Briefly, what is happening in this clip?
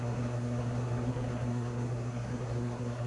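Whirlpool automatic washing machine in its spin cycle.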